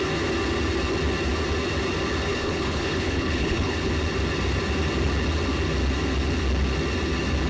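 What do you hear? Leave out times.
Space Shuttle solid rocket booster firing during powered ascent, heard from a camera mounted on the booster itself.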